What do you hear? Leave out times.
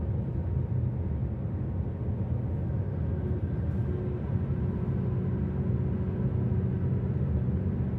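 Car driving at speed on a highway: a steady rumble of tyre, road and engine noise heard from inside the car, with a faint steady whine.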